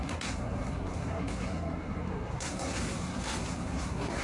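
Beef sirloin and mushrooms sizzling steadily on a hot grill plate, with a few short sharp ticks over the sizzle.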